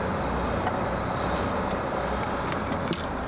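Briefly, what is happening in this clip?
Steady drone of a boat's engine with wind and sea noise on deck, broken by a few light clicks and knocks of handling.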